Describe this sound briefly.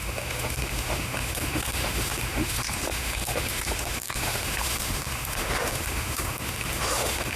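Close-up chewing and biting into salt-grilled king prawns, with irregular crunches and crackles from the shells as they are bitten and peeled.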